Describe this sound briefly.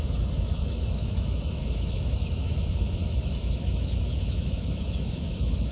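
Chicks peeping.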